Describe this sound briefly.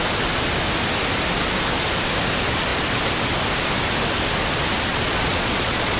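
Steady white noise: an even, unchanging hiss, strongest in the highs.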